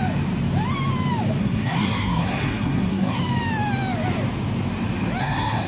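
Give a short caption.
Newborn kittens mewing.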